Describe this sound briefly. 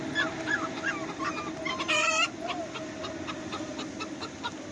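Chickens clucking.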